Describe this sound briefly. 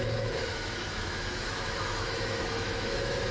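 Car driving along a snow-covered road, heard from inside the cabin: a steady hum of engine and tyres.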